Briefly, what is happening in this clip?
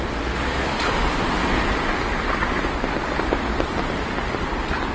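Steady rain falling on a wet city street.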